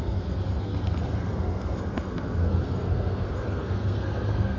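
Steady low rumble of wind on the microphone and road noise from riding along a city street, a little louder a couple of seconds in.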